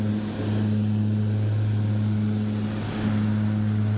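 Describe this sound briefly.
Propeller airplane's engines and propellers droning steadily, heard from inside the cabin during takeoff and climb-out.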